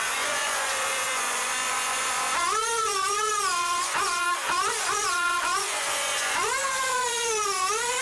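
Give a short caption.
Gas-powered earth auger engine running hard as it bores into wet clay, its pitch rising and dipping over and over as the load on the bit changes.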